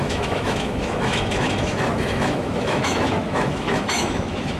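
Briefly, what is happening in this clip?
Vintage K 92 steam locomotive and its open wagon running along the track.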